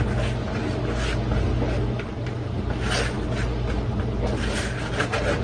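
Silicone spatula scraping the last of the pecan pie filling out of a plastic mixing bowl: a string of short, uneven scrapes, busiest in the second half, over a steady low hum.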